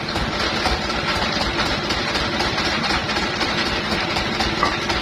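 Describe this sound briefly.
Sawmill engine idling steadily.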